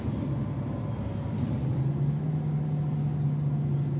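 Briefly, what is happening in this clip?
Mercedes-Benz Citaro city bus under way, heard from inside the passenger cabin: a steady low engine drone over road rumble.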